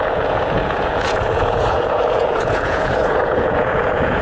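A Onewheel XR's tyre rolling steadily over a gravel trail, a constant rushing noise.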